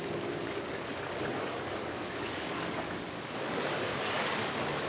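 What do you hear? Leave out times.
Boat engines running as boats pass through the inlet, over a constant rush of breaking surf and wind buffeting the microphone.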